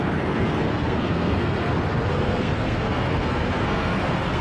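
Steady traffic noise mixed with wind on the microphone.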